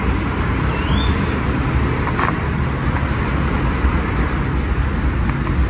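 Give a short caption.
Steady low rumble of road traffic.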